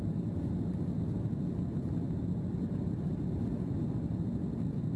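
Steady low rumble of a jet airliner's cabin in flight, heard from a window seat.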